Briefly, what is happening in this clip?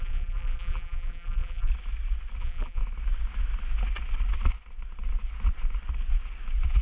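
Mountain bike riding fast down a muddy forest trail: steady wind rumble on the microphone, tyre noise over the wet dirt, and frequent knocks and rattles from the bike over bumps.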